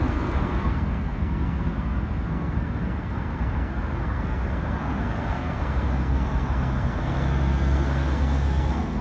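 Diesel bus engine running close by with road traffic passing; the low engine rumble swells, together with a hiss, from about seven to nine seconds in, then eases.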